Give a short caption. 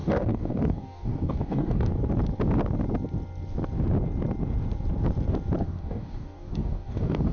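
Wind buffeting the camera microphone: a loud, irregular low rumble that swells and dips in gusts, with a faint steady hum behind it.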